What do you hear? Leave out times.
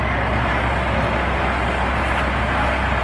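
Farm tractor's diesel engine running steadily, with a constant low hum under an even mechanical noise.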